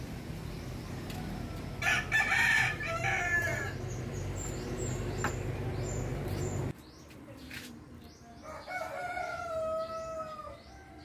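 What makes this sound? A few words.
rooster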